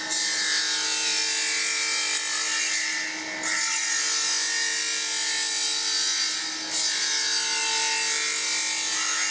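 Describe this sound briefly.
SGA-2550AH surface grinder's abrasive wheel grinding a steel workpiece under automatic table traverse, a steady hiss over the motor's hum.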